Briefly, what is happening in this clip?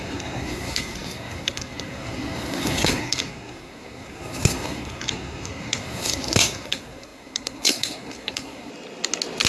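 Shiny protective film over an LCD panel's TCON board being peeled back off its adhesive by hand.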